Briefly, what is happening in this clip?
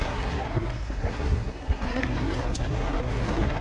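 Steady wind buffeting the action camera's microphone as a mountain bike descends a dirt trail at speed, with the tyres rolling over dirt, leaves and rock and the bike rattling.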